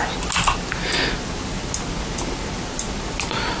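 A few scattered, faint clicks of a computer keyboard and mouse, a pair near the start and more in the last second or so.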